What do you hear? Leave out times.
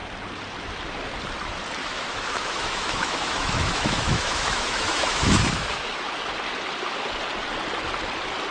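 Small mountain stream running steadily over rocks, with a few low, short thumps scattered through it.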